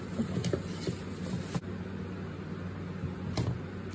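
A steady low mechanical hum, with a few sharp clicks over it.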